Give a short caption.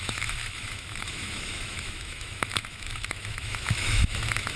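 Skis running through deep powder snow.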